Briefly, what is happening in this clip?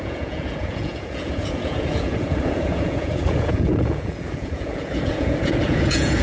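Freight train of tank wagons rolling past on the rails.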